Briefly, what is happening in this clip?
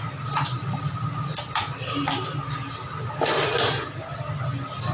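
Scattered sharp clicks, knocks and clinks at irregular intervals as a plastic gochujang tub is opened and handled and a metal spoon scoops the paste, over a faint steady hum.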